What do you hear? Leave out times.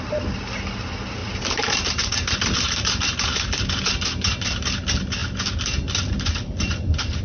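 Otari MX-5050 BII-2 reel-to-reel tape deck with its reels winding at high speed.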